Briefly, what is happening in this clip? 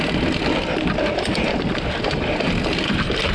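Mountain bike being ridden over a rough trail: a steady noise of tyres rolling over the ground, broken by many small knocks and rattles from bumps.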